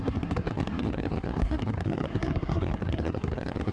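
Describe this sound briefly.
Daytime fireworks barrage: a loud, unbroken stream of rapid bangs and crackling from shells bursting low in the air.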